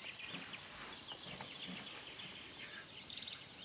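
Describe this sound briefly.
Steady, high-pitched chorus of insects droning.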